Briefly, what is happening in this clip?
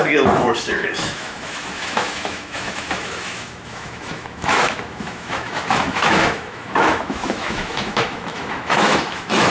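Packaging being handled.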